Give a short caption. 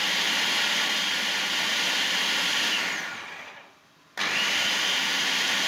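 Electric food processor chopping green chillies and coriander, run in four stretches: the motor starts abruptly, runs with a steady high whine, and winds down each time it is switched off.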